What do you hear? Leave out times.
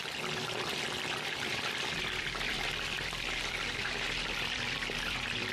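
Sausages frying in shallow hot oil in a pan: a steady sizzle full of small crackling pops.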